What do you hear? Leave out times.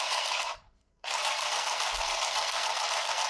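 Handheld electric sewing machine stitching through a denim jeans hem, its needle running in a fast, even clatter.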